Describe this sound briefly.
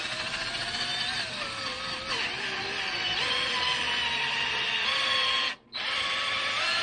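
Cordless drill on its low speed setting turning a reamer through a VW Beetle door hinge's pin bore, opening it up for oversize hinge pins. A steady motor whine whose pitch wavers with the cutting load, broken by a few brief gaps.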